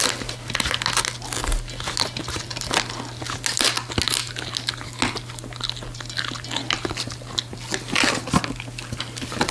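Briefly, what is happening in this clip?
Siberian husky chewing a large, thin, dry flat treat: irregular crackly crunching and biting.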